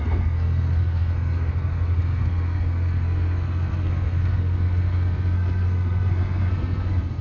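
Truck engine running under way, heard from inside the cab as a steady low drone over a constant hiss of heavy rain on the wet road and windshield. The drone eases about seven seconds in and picks up again near the end.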